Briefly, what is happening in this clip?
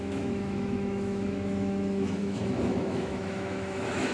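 Bending press machine running with a steady motor hum, broken by a few sharp clanks.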